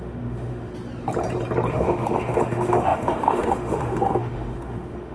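Carbonated cola poured from a can into a glass of milk: a fizzing, splashing pour starting a little over half a second in and stopping about three seconds later. The mix foams up in the glass.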